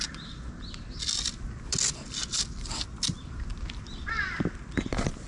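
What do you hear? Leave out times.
Harsh bird calls, caw-like, several times over the forest background, with scattered sharp clicks and knocks.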